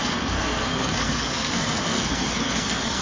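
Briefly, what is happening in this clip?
A Weco Zauberlichter handheld Bengal-fire sparkler burning with a steady hiss.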